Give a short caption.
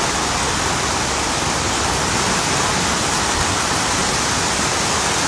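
Muddy flash-flood water pouring in a wide cascade over the edge of a road embankment, a steady rush of falling water. It is a wadi in spate after thunderstorm rain.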